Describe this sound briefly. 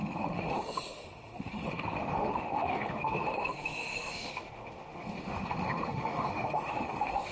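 Scuba diver breathing through a regulator underwater.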